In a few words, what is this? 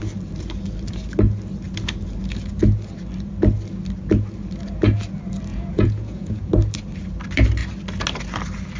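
tapping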